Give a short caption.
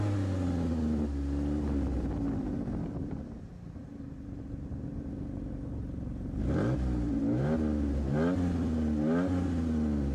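Ford Taurus SHO's Yamaha-built DOHC 60-degree V6 being revved in several spliced exhaust clips. Quick blips rise and fall.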